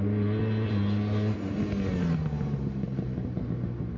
West Kingsdown, UK - World Super Bikes 2000 ... superbikes ...
World Super Bikes race one ... Dingle Dell ... Brands Hatch ... one point stereo to mini-disk ... most of race ...
West Kingsdown, Longfield, UK, 15 October 2000, 12:00